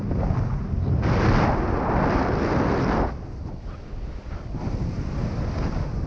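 Wind rushing over the microphone of a paraglider in flight: a steady rumble that swells louder about a second in, then eases off about three seconds in.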